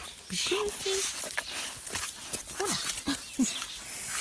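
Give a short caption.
A woman's voice cooing and laughing at a dog, in short drawn-out falling calls ("oula"), with a couple of brief rustles from close handling as she pets it.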